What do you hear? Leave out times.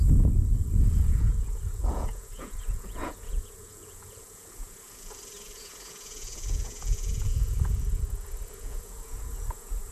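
A swarm of honeybees buzzing around an open hive as bees are shaken out of a wooden hive box into the hive body below. The buzz sits over a low rumble that rises and falls, with a few knocks from the box.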